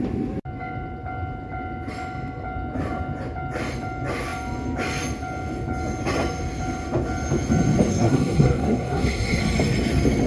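Japanese level-crossing warning bell ringing without a break while a Nankai Kōya Line train runs past with wheel and rail noise.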